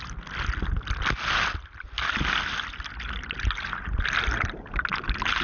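Muffled gurgling and bubbling of river water heard from below the surface, with scattered small clicks and knocks.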